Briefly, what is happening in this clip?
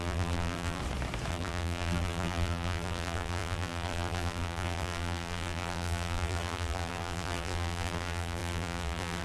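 Drizzling rain falling on surfaces.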